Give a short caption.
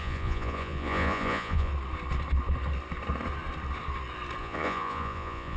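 85cc KTM two-stroke dirt bike engine under way on a trail, its revs climbing and dropping over and over as the throttle is worked and gears are changed.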